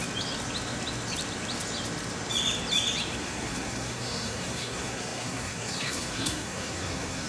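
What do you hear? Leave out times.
Sparrows chirping, many short repeated chirps throughout.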